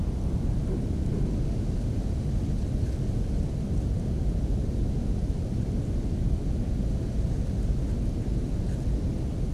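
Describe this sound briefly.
Steady low rumble of wind buffeting the camera's microphone, with no bird calls standing out.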